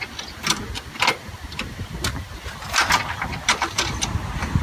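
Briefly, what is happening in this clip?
1930s Fordson tractor engine being hand-cranked on a cold start without firing: irregular clicks and metallic clanks from the starting handle.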